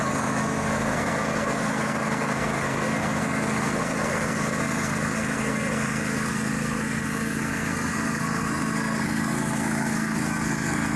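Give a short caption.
John Deere riding lawn mower's engine running steadily as the mower is driven across the lawn.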